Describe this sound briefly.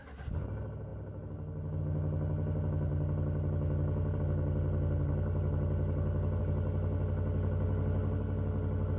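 Cold start of a 2017 Chevy Silverado 2500HD's 6.0L Vortec V8, heard at the tailpipe.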